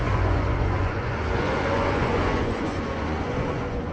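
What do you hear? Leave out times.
Lorry diesel engines running at low speed.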